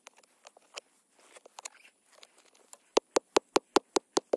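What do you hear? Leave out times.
Small hand pick chopping into hard, dry soil: scattered light knocks and scrapes.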